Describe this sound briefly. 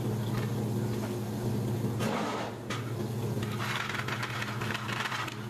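Ice cubes rattling and crunching as a plastic ice scoop digs into and handles ice for cold drinks, in several rough stretches, over a steady low hum.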